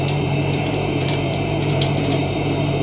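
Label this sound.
spice jar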